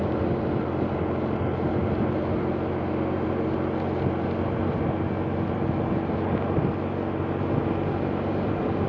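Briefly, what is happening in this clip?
Small automatic motor scooter's engine running steadily while riding along.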